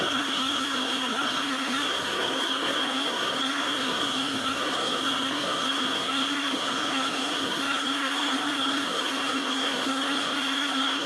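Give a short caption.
Small electric blender running at a constant speed, a steady motor hum with a high whine, while oil is drizzled in to emulsify garlic and egg white into a creamy garlic sauce.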